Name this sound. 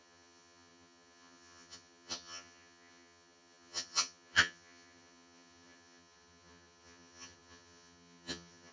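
squeeze tube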